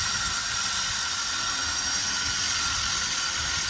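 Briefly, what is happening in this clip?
A paint-spraying rig runs with a steady hum and level whining tones.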